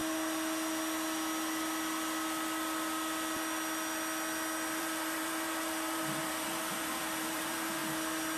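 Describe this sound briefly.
CNC router spindle running a single-flute 1/8-inch high-helix end mill through quarter-inch black ABS sheet at a fairly low spindle speed and a 40 inch-per-minute feed. A steady whine over a bright hiss of cutting.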